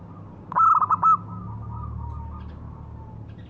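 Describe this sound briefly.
Zebra dove (local perkutut) singing its cooing call.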